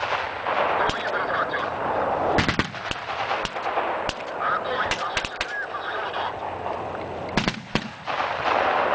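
Gunfire from automatic rifles, in irregular bursts and single shots, with two heavier bangs about five seconds apart.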